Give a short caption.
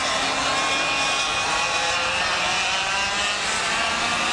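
Two-stroke 125cc Leopard kart engines racing. Their high whine overlaps, and the pitch climbs and drops as the karts accelerate and lift through the corners.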